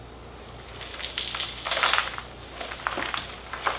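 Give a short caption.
Dry, chunky potting mix of bark and perlite crackling and rustling as a hoya's root ball is worked out of a terracotta pot and pulled apart by hand, with gritty scrapes against the clay.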